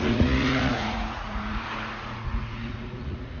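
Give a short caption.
A camouflaged BMW M4 Convertible test car takes a bend with its tyres scrubbing and squealing.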